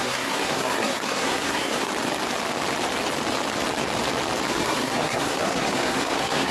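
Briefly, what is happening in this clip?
Heavy rain falling steadily, with drops hitting the umbrella held just above the microphone as scattered sharp taps over an even hiss.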